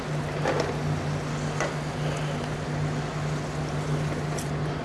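Stirring a pan of diced tomatoes and onions with a spatula: a few light scrapes and taps against the metal pan over a steady low hum.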